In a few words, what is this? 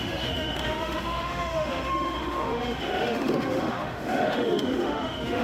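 crowd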